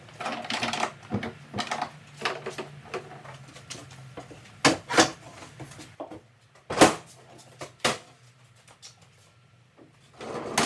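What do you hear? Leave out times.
Socket ratchet wrench clicking in repeated quick runs as lag screws are tightened through swivel-caster plates into a plywood cart frame.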